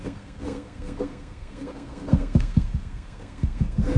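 Marker pen writing on a sheet of paper on a desk. It comes in quick runs of short strokes from about halfway through.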